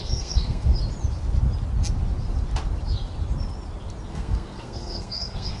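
Small birds chirping in short, twittering calls with quick pitch slides, over a low rumble; two faint clicks a little after one and a half and two and a half seconds in.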